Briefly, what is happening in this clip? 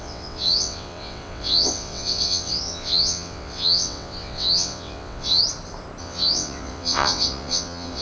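Sunbird calling.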